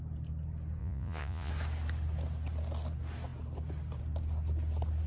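Outdoor ambience: a steady low rumble with faint scattered small clicks and soft rustles over it.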